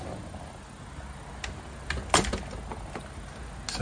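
A door being pushed shut: a few light clicks and knocks, the sharpest about two and a half seconds in and another just before the end, over a low steady rumble.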